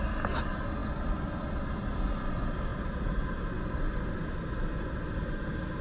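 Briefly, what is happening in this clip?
Caterpillar C15 diesel engine of a Kenworth T800 boom truck running steadily to power the Altec crane's hydraulics, a low rumble with a few steady high tones over it.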